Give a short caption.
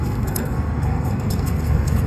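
Black electrical tape being wound around a twisted speaker-wire splice: faint, scattered crackling ticks as the tape peels off and is pressed on, over a steady low background rumble.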